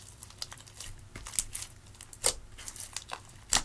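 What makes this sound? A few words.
slime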